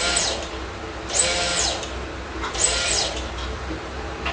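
A brand-new electric fuel pump running with no fuel, its quiet high whine swelling and fading three times about a second and a half apart. It keeps running with the ignition key off, the sign of a miswired ignition signal to its relay.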